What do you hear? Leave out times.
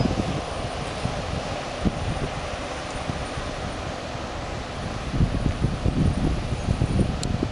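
Diesel touring coaches pulling away and driving slowly past at close range, their engines running with a low rumble that swells as each one passes near.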